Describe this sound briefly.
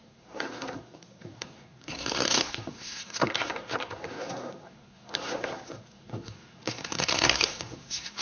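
A deck of tarot cards being shuffled by hand, in a series of bursts.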